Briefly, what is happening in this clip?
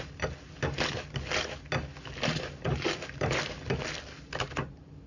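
Hands kneading and squeezing slime, making loud wet crackling, popping and clicking sounds in quick succession.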